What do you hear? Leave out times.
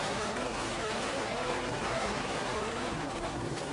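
Heavy wind buffeting the microphone over the rush of choppy sea water, a loud, steady roar with no distinct strokes.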